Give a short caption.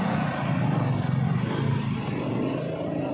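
Motorcycle running while being ridden along a street.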